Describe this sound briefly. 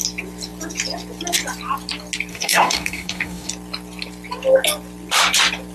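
Close-miked eating sounds: wet chewing and mouth clicks on General Tso's chicken and fried rice, with a fork tapping and scraping in a plastic takeout tray.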